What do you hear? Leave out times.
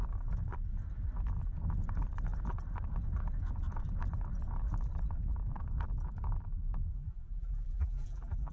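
Steady road and engine noise inside a moving car, a low rumble with many small clicks and knocks running through it.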